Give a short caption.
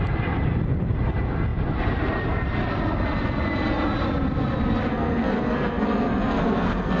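Airbus A320-family airliner's twin jet engines passing low overhead on landing approach with gear down: a steady rumble and whine whose whining tones slide slowly down in pitch as it goes over.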